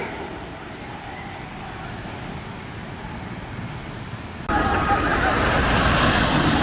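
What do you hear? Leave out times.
Phoenix wooden roller coaster train running along its wooden track, with riders yelling.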